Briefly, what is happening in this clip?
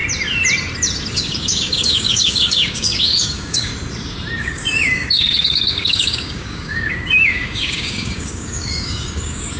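Songbirds singing outdoors.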